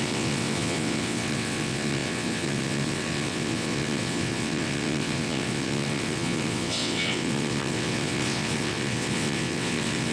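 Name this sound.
frying food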